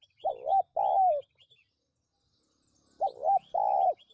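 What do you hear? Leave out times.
Spotted dove cooing in short phrases of two or three coos.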